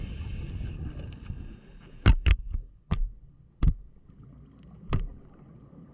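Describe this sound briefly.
Triggerfish biting the waterproof housing of an underwater GoPro camera.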